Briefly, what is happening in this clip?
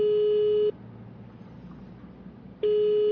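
Touch-tone phone dialing: about ten quick key beeps, each a pair of tones with a click.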